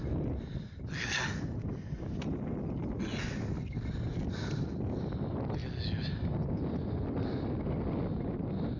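Wind buffeting the microphone, a steady low rumble, with a few brief scuffing sounds about one, three and four seconds in.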